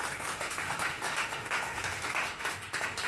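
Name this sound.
applause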